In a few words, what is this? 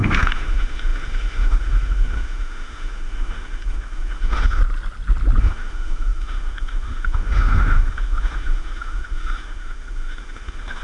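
water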